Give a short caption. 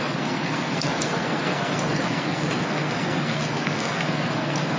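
Rain falling: a steady hiss with scattered sharp ticks of drops landing close by.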